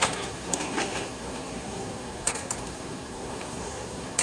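A few faint, scattered clicks and taps over a quiet background hiss; the motorcycle engine is not running.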